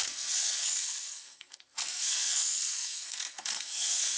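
Hand-held power driver with a T27 Torx bit spinning out valve body bolts on an automatic transmission. It runs in three spells of about a second each, with a click as each one starts.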